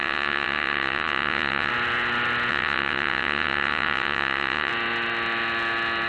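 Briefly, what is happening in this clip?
Small electric motor and propeller of a HobbyZone Champ RC plane running steadily in flight, heard close up from the onboard camera as a loud, even pitched drone.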